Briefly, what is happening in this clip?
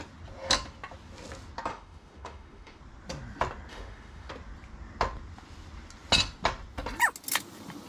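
Scattered clicks, knocks and clanks of the Kuat NV Base 2.0 bike rack's metal and plastic parts being handled and fitted together.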